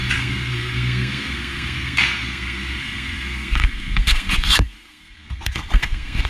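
BMW S1000RR inline-four engine running, picked up by an onboard action camera. In the second half there is a flurry of sharp cracks and pops, and the sound drops away almost completely for about half a second.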